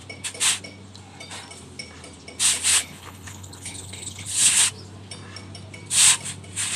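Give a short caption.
Charcoal forge crackling and spitting over a low steady hum as a lawnmower-blade knife blank heats. Later the hot steel blade is quenched in a trough.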